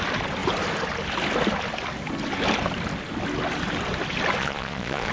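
Small waves lapping and washing up onto a sandy shore close to the microphone, a steady wash of water with repeated small splashes as each wavelet breaks.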